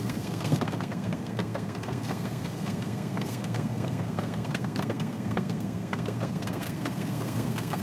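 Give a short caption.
Ice coating a car's side window cracking and crumbling away as the glass is lowered.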